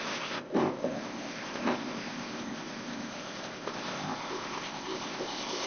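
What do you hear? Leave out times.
Whole chicken and a thick soy-sauce glaze sizzling and bubbling in a Happycall double-sided non-stick pan as the sauce cooks down, with spatulas scraping and knocking against the pan now and then.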